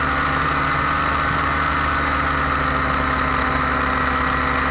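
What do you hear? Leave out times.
Paramotor engine and propeller running steadily in flight, loud and close, with small shifts in pitch as the throttle changes.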